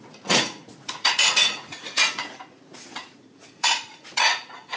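Dishes clinking and clattering as plates and bowls are picked up and stacked by hand, in a string of sharp clatters.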